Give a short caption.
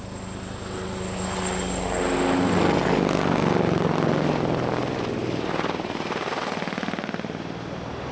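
Eurocopter Tigre attack helicopter making a low pass.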